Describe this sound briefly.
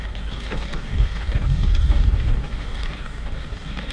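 Wheelchair wheels rolling over a fine gravel path: a steady crackle of small ticks from the grit, with a low rumble that swells at times.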